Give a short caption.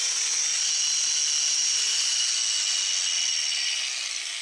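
Bosch GWS 7-115 angle grinder, its bearings freshly replaced, spinning free after a cut.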